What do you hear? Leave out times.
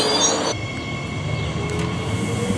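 Regio 2N electric multiple unit Z 55629/30 passing close by: its traction motors whine, falling in pitch as it slows into the station with some high squealing. After a cut, the whine climbs steadily in pitch as the train picks up speed, over running rail noise.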